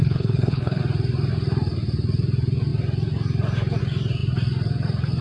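A small engine running steadily with a low, fast, even pulse, easing off slightly near the end.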